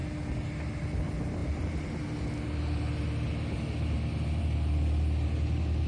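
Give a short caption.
Speedboat engine running steadily at speed while towing a parasail, with wind buffeting the microphone and the rush of the wake.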